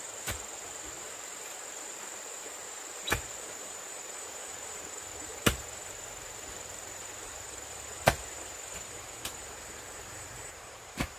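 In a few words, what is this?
tool strikes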